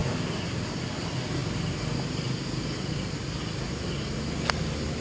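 Outdoor ambience: a steady low rumble under faint insect chirring, with a single sharp click near the end.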